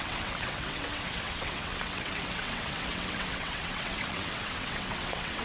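Steady hiss of rain, with faint low held notes underneath.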